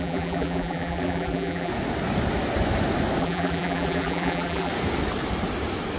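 Ocean surf breaking and washing up the sand: a steady rushing wash of waves.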